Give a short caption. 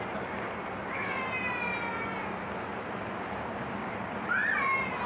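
Steady outdoor background noise with three animal calls, each falling in pitch.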